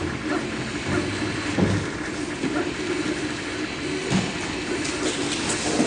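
MakerBot 3D printer running a print: a steady hum from its extruder fan and stepper motors, with a few small irregular knocks.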